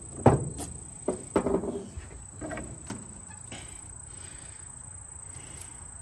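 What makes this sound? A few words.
battery terminal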